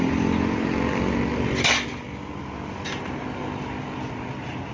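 Delivery truck's engine idling with a low, steady hum, cut short by one sharp knock about two seconds in, after which only a faint background hum and a light click remain.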